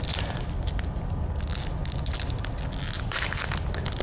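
Foil wrapper of a Panini Prizm trading-card pack being torn open by hand: scattered crinkles and tearing sounds, loudest about three seconds in.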